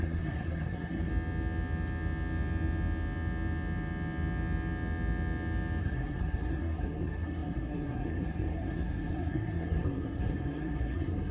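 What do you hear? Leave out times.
IAE V2500 turbofan of an Airbus A321 heard from inside the cabin while climbing after takeoff: steady engine and rushing air noise with a constant drone of several held tones.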